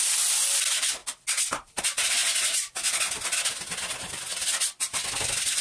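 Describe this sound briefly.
Wooden boards being sanded.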